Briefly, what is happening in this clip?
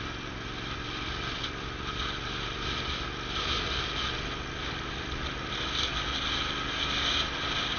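A vehicle's engine running at road speed, its pitch shifting now and then.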